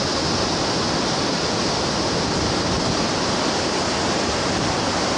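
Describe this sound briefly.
Sea surf breaking and washing in a steady, continuous rush, with a few brief low thumps of wind on the microphone.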